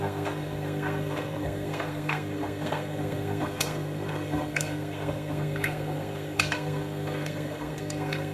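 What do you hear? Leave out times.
Candy Grand'O Vita front-loading washing machine tumbling a wet load during its wash cycle: a steady drum-motor hum with scattered clicks and splashes as the clothes turn and drop in the drum.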